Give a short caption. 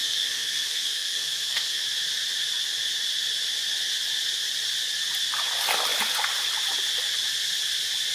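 Steady, high-pitched drone of a daytime insect chorus. A few brief splashes come from a monkey moving in the shallow water.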